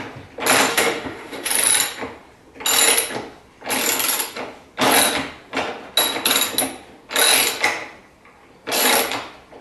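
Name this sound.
ratchet wrench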